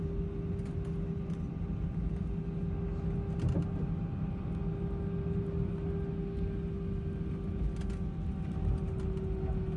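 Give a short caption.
Cabin noise of an Airbus A320ceo rolling along the taxiway after landing: a steady low rumble with a constant hum above it and a few faint clicks.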